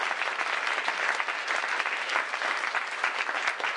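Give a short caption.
Audience applauding, many hands clapping in a dense, steady patter.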